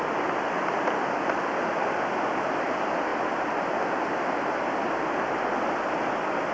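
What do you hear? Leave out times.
Mountain stream rushing over rocks: a steady, unbroken hiss of running water.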